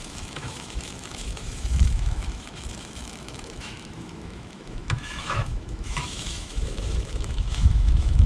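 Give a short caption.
Egg frying in hot oil in a pan: a steady sizzle with scattered crackles.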